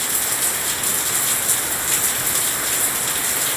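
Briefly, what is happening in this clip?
Heavy rain falling steadily on a glass balcony railing: a dense, even hiss full of small drop impacts.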